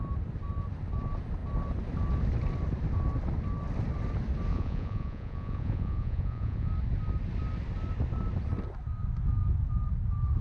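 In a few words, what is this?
variometer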